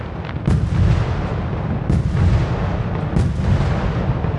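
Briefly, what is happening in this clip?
Aerial firework shells bursting one after another.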